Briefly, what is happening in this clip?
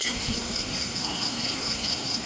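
Hand file or rasp scraping a kenaung-wood keris hilt in runs of rapid strokes, with short pauses between runs.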